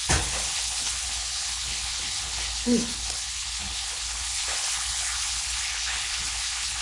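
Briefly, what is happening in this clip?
A steady hiss throughout.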